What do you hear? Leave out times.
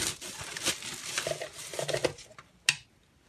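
Plastic packaging film crinkling and rustling as it is handled.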